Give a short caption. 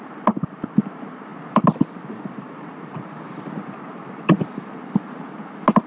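Computer keyboard keys pressed one at a time in irregular, widely spaced clacks while code is typed, over a steady background hiss.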